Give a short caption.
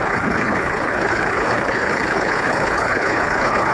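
Steady road-traffic noise, with motor-vehicle engines running close by.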